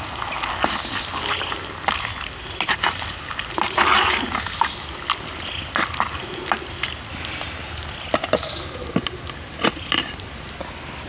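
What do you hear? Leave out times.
A wooden ladle stirring pork intestines in a clay pot, with irregular sharp knocks of wood against the pot's rim and sides.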